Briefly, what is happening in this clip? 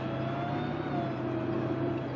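WZT-2 tracked armoured recovery vehicle driving on its tracks, its V-55 V12 diesel engine running under load.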